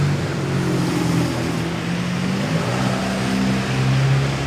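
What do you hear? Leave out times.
City street traffic noise.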